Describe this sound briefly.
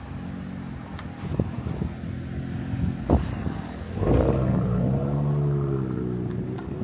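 Road traffic passing.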